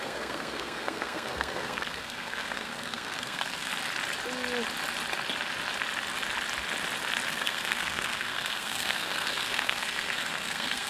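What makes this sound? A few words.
frying food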